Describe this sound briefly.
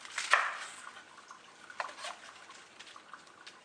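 Chef's knife cutting on a bamboo cutting board.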